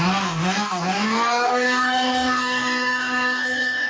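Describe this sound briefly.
Chainsaw engine revving in repeated rises and falls.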